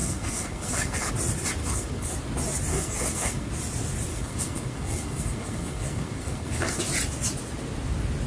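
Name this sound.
tool scraping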